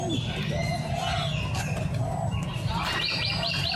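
High-pitched animal calls: scattered short chirps and squeaks, with a quick run of about five short high notes a little past three seconds in, over a steady low rumble.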